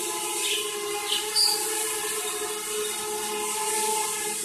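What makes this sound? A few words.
quadcopter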